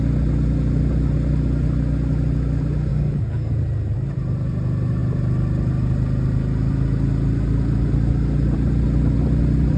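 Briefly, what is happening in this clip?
Motorcycle engine running under way at road speed, a steady engine note with road noise.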